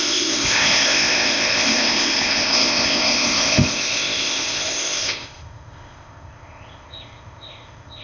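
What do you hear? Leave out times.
DeWalt cordless drill, held in a portable drill guide, boring a 7/16-inch hole through 3/4-inch plywood.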